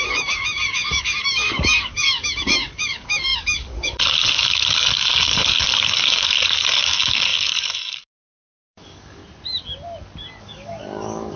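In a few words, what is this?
frying fish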